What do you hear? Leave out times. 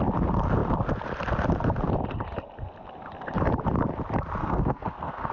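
Waterfall water rushing close by, with wind or spray buffeting the microphone.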